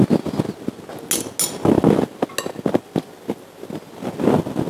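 Metal utensils clinking and tapping against a glass mixing bowl and a ceramic serving dish as tuna is scooped across, a few sharp clinks among softer knocks.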